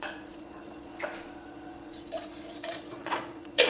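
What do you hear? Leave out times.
Kitchen utensil clatter: a few light clinks.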